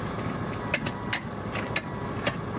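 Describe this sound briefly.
A nearby engine runs steadily while the latches and lids of metal ordnance containers are worked by hand.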